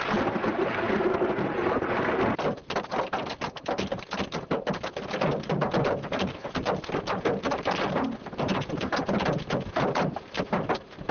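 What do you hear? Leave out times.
Heavy hail pelting down.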